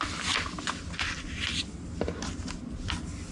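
Glossy magazine page being turned and smoothed flat by hand, with a string of short, crisp paper crackles.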